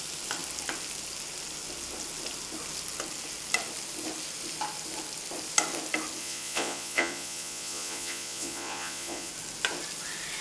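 Chopped onions sizzling in hot oil in a frying pan, with a spatula scraping and tapping the pan at irregular moments as they are stirred.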